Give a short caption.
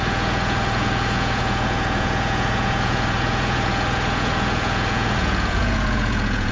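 Onan Marquis Gold 5500 RV generator running steadily after its oil change.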